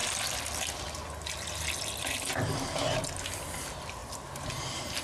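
Water poured from a jug into a cast-iron Dutch oven of sausage, bacon and onions, trickling and splashing onto the food. Two short knocks come a little past one and a half seconds in as the pot is stirred.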